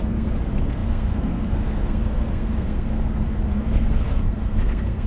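Scania S500 truck cruising, heard from inside the cab: a steady low drone of engine and tyres with a faint constant hum over it.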